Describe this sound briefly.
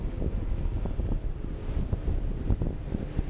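City traffic heard from inside a moving taxi: a steady low rumble of the car and road.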